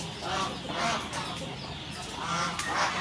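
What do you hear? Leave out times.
Geese honking repeatedly in the background, a run of short calls.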